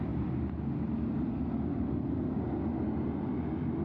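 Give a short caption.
Several F1 stock cars' V8 engines racing round an oval, a loud continuous din with the engine notes repeatedly rising and falling as the cars rev up and pass.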